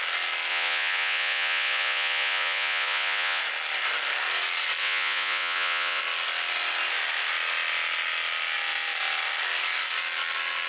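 Electric horse clippers running at a steady, even pitch as they shear the horse's coat over the hindquarters.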